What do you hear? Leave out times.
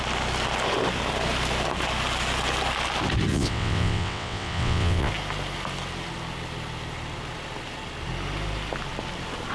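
Range Rover Velar crawling slowly over a rocky dirt trail: the engine runs low and steady while the tyres crunch and crackle over gravel and stones.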